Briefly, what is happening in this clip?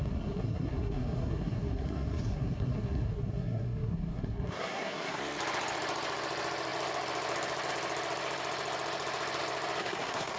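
A garden tractor's small engine runs steadily.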